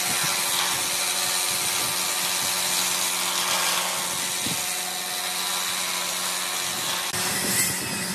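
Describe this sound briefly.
Handheld circular saw running and cutting through thick slabs of wood, a steady motor hum under dense cutting noise.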